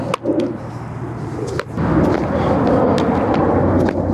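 Baseballs tossed as short hops smacking into a leather fielder's glove: a few sharp pops, the loudest near the start, in the middle and near the end. They sit over steady background noise that gets louder about halfway through.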